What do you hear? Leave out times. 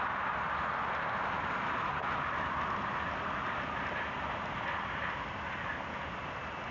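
The four GEnx turbofan engines of a Boeing 747-8 Freighter running on the runway. They make a steady jet rush over a low rumble that slowly grows quieter.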